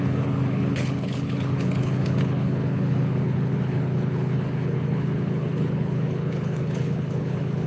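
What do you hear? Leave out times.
Toro 22-inch all-wheel-drive Recycler push mower's engine running steadily under load while cutting grass, with a few sharp cracks from the cutting deck.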